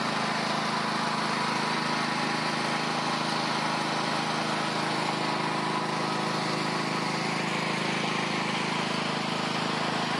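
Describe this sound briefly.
Elitech БЭС 6500 ЕМ petrol generator running at a steady, even speed.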